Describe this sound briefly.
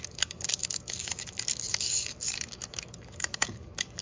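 Foil wrapper of a Pokémon booster pack crinkling and tearing open by hand: a quick, irregular run of crackles and rips.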